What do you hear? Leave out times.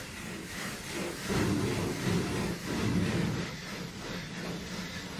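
Probe in its plastic calibration vessel being swirled by hand to stir the fluoride calibration solution while the electrode reading stabilises.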